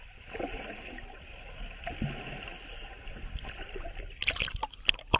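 Water rushing and gurgling over a camera's microphone held underwater, then a quick run of sharp splashes about four and a half seconds in as it breaks the surface.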